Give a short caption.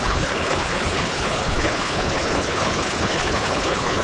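Steady rushing of a shallow creek flowing over flat shale ledges in a gorge.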